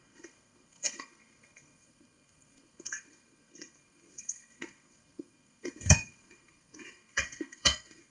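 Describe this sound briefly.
A metal fork clinking and scraping on a plate while food is eaten, with close chewing and mouth sounds between the strokes.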